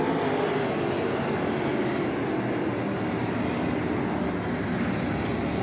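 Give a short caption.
Several dirt-track race cars' engines running as the field circles the oval, a steady loud drone heard from the grandstand.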